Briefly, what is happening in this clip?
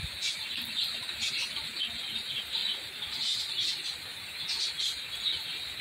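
Small birds chirping outdoors in short, irregular high notes, faint, over a steady high-pitched drone.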